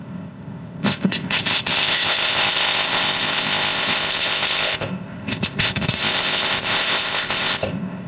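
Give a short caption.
Wire-feed (MIG) welder arc crackling on the sheet-metal floor and transmission tunnel in short stitch welds.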